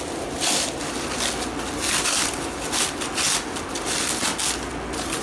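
Clear plastic wrap crinkling and rustling in irregular short bursts as it is pulled and crumpled in the hands while being opened.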